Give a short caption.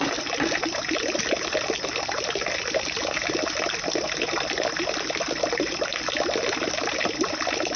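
Steady rushing of running water, with a thin, steady high tone over it and scattered light knocks and scrapes.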